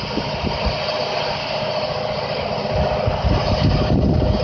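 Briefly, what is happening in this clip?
Small diesel switcher locomotive's engine running as it moves slowly along the track, hauling a dead steam locomotive, with a steady whine over the engine's rumble.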